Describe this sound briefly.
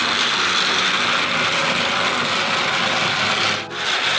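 Paw Patrol Adventure Bay Railway motorized toy train running along its plastic track.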